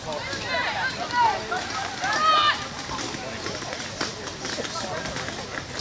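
Voices calling out across an outdoor soccer field during play, with two louder shouts about a second and a half and two and a half seconds in, then only faint, scattered field noise.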